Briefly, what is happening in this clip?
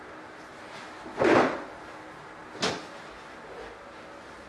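Three sharp clunks from a steam iron and metal ironing board being handled as a garment is laid out, the first the loudest, each dying away quickly.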